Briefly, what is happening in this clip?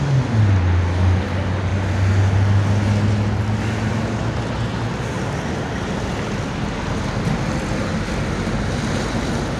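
Metro train's electric traction motors humming as it pulls away along the track.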